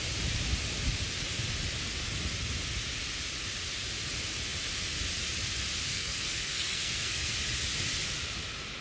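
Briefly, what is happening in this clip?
Designed ambient noise: a steady high hiss over a low, rumbling undertone.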